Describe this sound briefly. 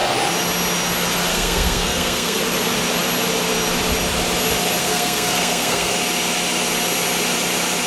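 Altendorf F-45 sliding table saw started up.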